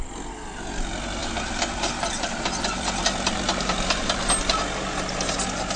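Engine of a heavy machine running steadily, with many light clicks and knocks from about one and a half seconds in.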